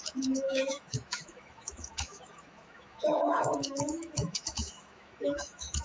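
Typing on a computer keyboard: a run of quick, irregular key clicks as a sentence is entered. A voice speaks briefly a few times in between, loudest about three and a half seconds in.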